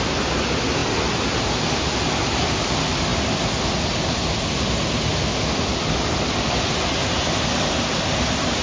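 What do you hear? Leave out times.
Small waterfall spilling over a rock ledge into a pool: a steady, even rush of falling water.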